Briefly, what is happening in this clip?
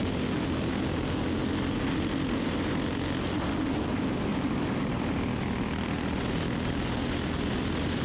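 Crate-class racing kart engine running at racing speed, a loud, steady drone recorded onboard the kart.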